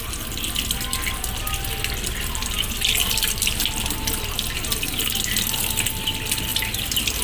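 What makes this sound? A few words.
running tap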